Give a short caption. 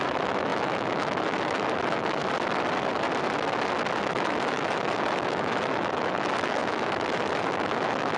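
Steady rush of wind on a microphone held outside a moving fire engine's cab window, mixed with the truck's engine and road noise.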